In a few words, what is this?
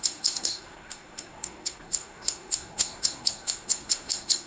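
scissors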